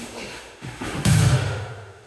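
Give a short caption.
Bodies landing hard on padded foam dojo mats as a kani basami scissor throw is done again and again.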